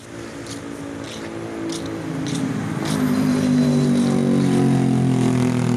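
A motor vehicle's engine running close by, growing louder over the first three seconds and then holding a steady low hum, with a few faint clicks over it.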